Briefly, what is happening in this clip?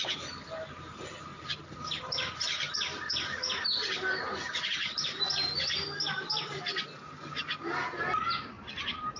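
Common myna calling.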